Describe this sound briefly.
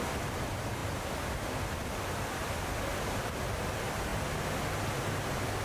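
Steady rushing of wind and churning wake water behind a moving cruise ship, with a faint low hum underneath.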